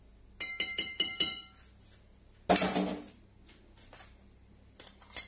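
Metal teaspoon tapping on the rim of a glass mixing bowl about six times in quick succession, each tap ringing, knocking the last of the smoked paprika off the spoon. Then one louder, duller knock and a few light clicks near the end.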